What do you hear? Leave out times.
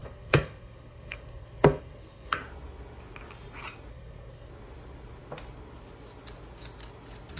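Objects set down one after another on a wooden tabletop: a string of sharp knocks.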